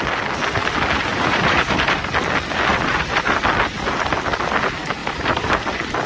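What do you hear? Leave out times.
Mountain bike riding down a dirt trail: tyres crunching over loose dirt and gravel, with many small rattles over bumps, and wind rumbling on the microphone.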